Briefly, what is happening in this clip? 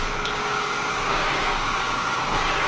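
Kearney & Trecker milling machine running steadily, a hum of several steady tones.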